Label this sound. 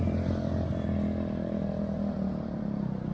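motorcycle engine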